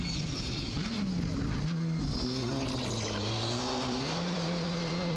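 Rally car engine on a gravel stage, revving hard as the car passes, its pitch climbing and dropping repeatedly with gear changes and lifts off the throttle.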